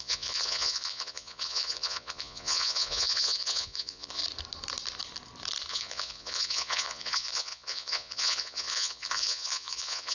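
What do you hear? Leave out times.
Foil hockey-card pack wrappers crinkling in irregular crackling spurts as they are handled and torn open by hand.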